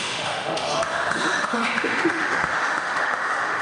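Sharp knocks on the wooden parquet floor between table tennis rallies, five or so at irregular spacing from about a second in. Under them are a steady rushing noise and voices in the hall.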